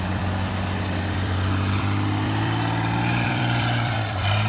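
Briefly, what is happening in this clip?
Trial truck's engine pulling under load as the truck climbs a steep bank.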